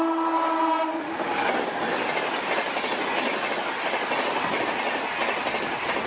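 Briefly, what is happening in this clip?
Indian Railways superfast express train passing at speed.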